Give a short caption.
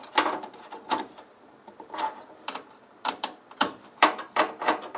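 Screwdriver tightening the screws that hold a motherboard to the metal standoffs of a PC case: repeated bursts of small clicking and rattling with short pauses between them.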